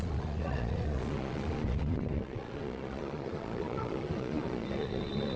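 Busy airport terminal hall ambience: background voices over a steady low rumble. A brief loud noise comes about two seconds in, after which the rumble drops and the hall sounds quieter.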